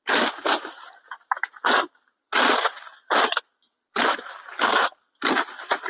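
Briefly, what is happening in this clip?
Coffee-tree branches being lopped and broken off: a quick irregular series of about a dozen sharp woody cracks and snaps, with leaves rustling.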